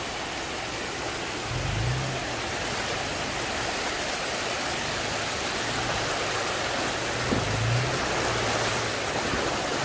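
Truck engine revving in short swells a few times, over a steady rushing noise of fast-moving river water.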